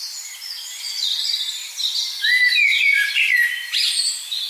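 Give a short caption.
Songbirds singing.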